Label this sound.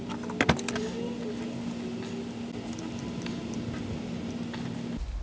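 hose clamp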